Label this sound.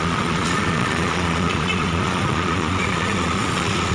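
bus engine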